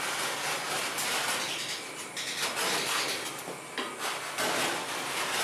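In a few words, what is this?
spatula scraping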